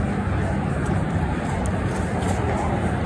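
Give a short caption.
Steady outdoor rumble of distant road traffic.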